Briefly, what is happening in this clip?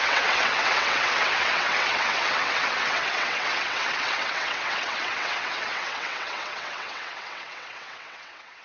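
Live audience applauding steadily.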